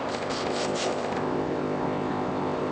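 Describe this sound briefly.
Steady wind on the microphone over the wash of the sea around a small open boat.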